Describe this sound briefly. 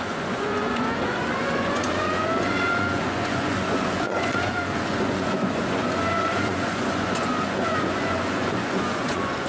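Car driving on a wet road, heard from inside the cabin: steady road and rain noise with scattered sharp ticks of rain on the car.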